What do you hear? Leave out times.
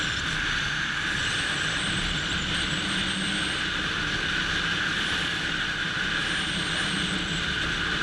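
1988 Ducati Paso 750's V-twin engine running at a steady cruise, mixed with wind rushing over a helmet-mounted camera at speed.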